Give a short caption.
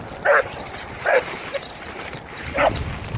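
Beagles giving tongue as they run a scent trail.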